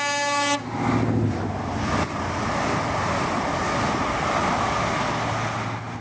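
Class 43 HST power car sounding the low note of its two-tone horn, which ends about a second in. The train then runs past with a loud, steady rush of wheels and a low engine hum.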